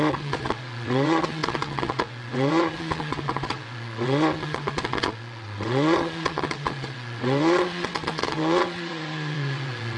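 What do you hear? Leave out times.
Mercedes-AMG CLA 45's 2.0-litre turbocharged four-cylinder engine, heard at its rear exhausts while stationary. The revs drop back to idle.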